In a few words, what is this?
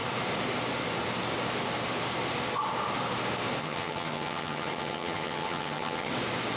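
room tone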